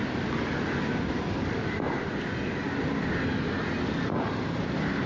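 Steady outdoor street noise with two sharp knocks about two seconds apart.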